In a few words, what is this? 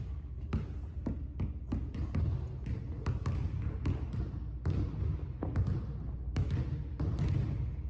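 basketball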